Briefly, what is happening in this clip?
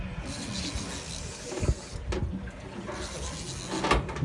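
Wind buffeting the microphone on an open boat: a steady, uneven low rumble with hiss.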